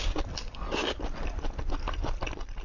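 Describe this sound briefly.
Close-up wet chewing and biting of chili-sauced grilled squid on skewers: dense small smacking clicks.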